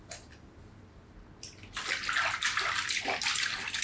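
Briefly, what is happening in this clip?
Water running and splashing.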